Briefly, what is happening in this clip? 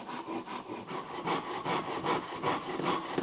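A hand saw cutting through a small block of wood in quick, steady back-and-forth strokes.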